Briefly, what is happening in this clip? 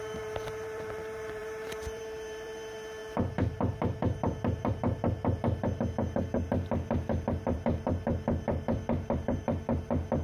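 Bee vacuum's motor running with a steady hum at a crack in a wooden barn wall.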